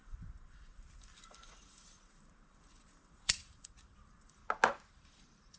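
Bonsai scissors snipping through azalea roots: one sharp snip, then about a second later two more in quick succession, over soft rustling of soil and roots being handled.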